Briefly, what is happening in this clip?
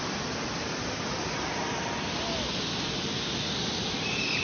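Steady rushing and splashing water from the pools and water features of an indoor water park, echoing in the big hall.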